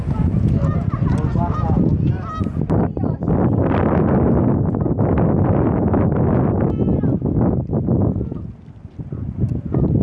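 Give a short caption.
Goose-like honking calls, on and off, over a steady noisy outdoor background.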